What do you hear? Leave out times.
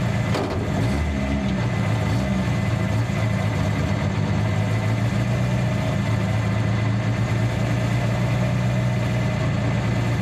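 Lada 21074 Group A rally car's four-cylinder engine, heard from inside the cabin, held at steady raised revs at the stage start.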